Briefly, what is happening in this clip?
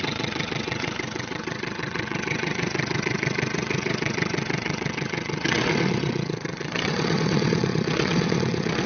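A tractor engine, just jump-started, idling with a steady rapid beat.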